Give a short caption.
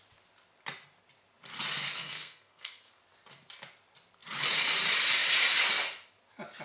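Toy compressed-air car: rapid hand-pump strokes charge its air tank.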